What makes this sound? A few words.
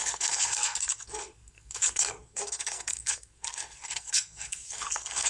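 paper carton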